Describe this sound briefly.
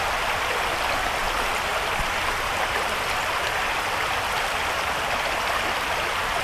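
Shallow, rocky creek running steadily over stones: a continuous, even rush of water.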